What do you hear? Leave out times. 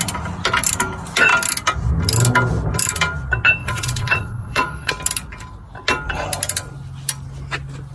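Ratchet wrench clicking in irregular runs of sharp, slightly ringing clicks as bolts holding a steel bracket are turned.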